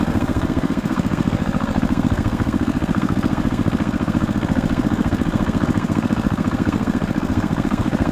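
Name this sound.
engine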